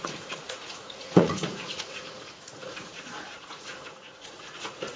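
White homemade slime being stretched and kneaded in bare hands, giving soft sticky squelches and small scattered crackling clicks, with one sharper sound about one and a half seconds in.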